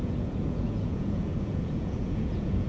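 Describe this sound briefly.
Steady low rumble of distant engines, even and unbroken, with a faint hum in it.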